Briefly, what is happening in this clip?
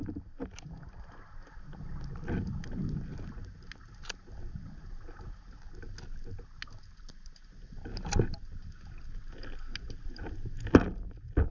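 Underwater sound picked up by a camera mounted on a speargun: uneven low water noise with scattered clicks and knocks.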